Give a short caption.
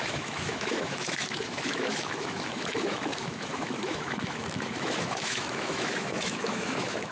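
Small choppy waves lapping and splashing at the water's edge, a steady wash broken by many irregular light splashes.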